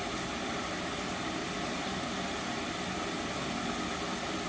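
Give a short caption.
A steady mechanical hum with an even whooshing rush of noise and faint steady tones.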